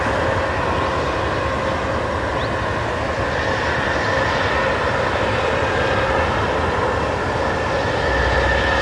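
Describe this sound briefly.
Distant diesel locomotives of a passing work train, a steady engine drone with a whine that slowly grows louder.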